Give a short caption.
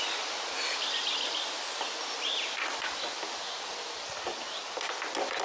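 Light clicks and knocks of an air filter and its cover being fitted onto a lawnmower's engine.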